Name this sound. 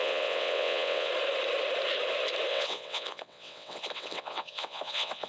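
body camera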